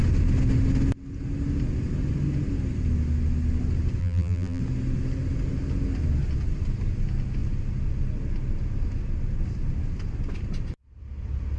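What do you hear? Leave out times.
Engine and road rumble of a moving bus, heard from inside the cabin, low and steady.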